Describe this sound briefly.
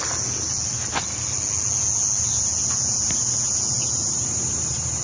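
Steady, high-pitched chorus of insects.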